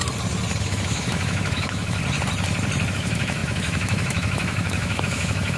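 Open fire of dry reeds and straw burning under grilling fish, with scattered sharp crackles and snaps over a steady low hum.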